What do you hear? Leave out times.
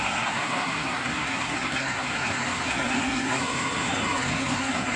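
Kubota A211N compact tractor's small three-cylinder diesel engine running steadily under load while driving a rotary tiller through the soil.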